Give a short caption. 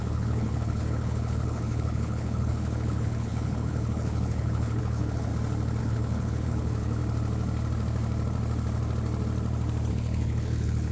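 IMT 549 DV tractor's four-cylinder diesel engine running steadily under load, driving a SIP Tornado 80 corn picker through standing corn, with the picker's machinery running in the mix. Heard from the tractor's seat.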